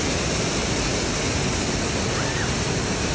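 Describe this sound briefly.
Waterfall pouring into a plunge pool: a steady, even rush of falling water.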